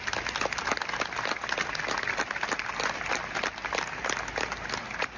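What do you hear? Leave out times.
A large crowd applauding, many hands clapping at once.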